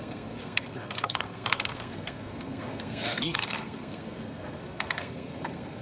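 Plastic chess pieces clacking on a board on a wooden table as they are knocked over, gathered and set down: scattered sharp clicks, with a quick run of rattling clinks about three seconds in, over a steady outdoor background hum.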